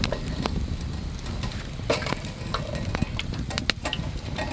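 Wood campfire crackling, with irregular sharp pops and snaps over a steady low rumble.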